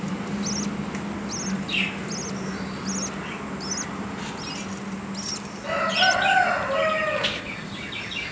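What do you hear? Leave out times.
Budgerigars in a nest box.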